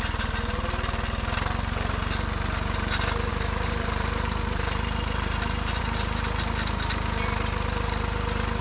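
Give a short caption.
Farm tractor engine running steadily as the tractor drives along.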